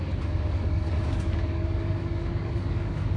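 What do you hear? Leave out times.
Scania K280UB6 bus heard from inside the cabin while under way: its 9.3-litre five-cylinder Scania DC9 diesel and ZF Ecomat six-speed automatic gearbox give a steady low rumble with whining tones that drift in pitch.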